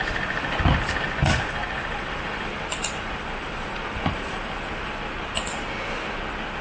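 A few clicks of a computer mouse. Two louder ones come close together about a second in, then fainter clicks follow a second or so apart.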